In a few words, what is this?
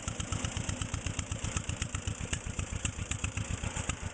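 tractor engine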